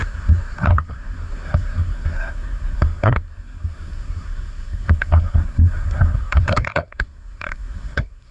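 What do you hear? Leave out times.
Radio-controlled scale rock crawler knocking and scraping its tyres and chassis on granite rock, a scatter of sharp knocks and clicks over a steady low rumble.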